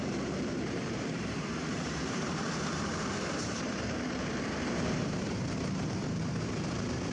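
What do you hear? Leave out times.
Road traffic: a heavy truck's diesel engine running close by, with a steady rush of road and wind noise and motorcycles passing.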